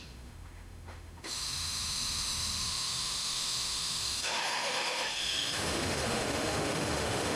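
Toyota 2UZ-FE 4.7-litre V8 cranked on the starter with a steady whine for about three seconds, then firing and running. This is the first start after a timing belt replacement on an engine that had been cranking without starting.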